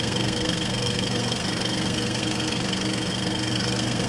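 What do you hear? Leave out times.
A small motorised machine hums steadily.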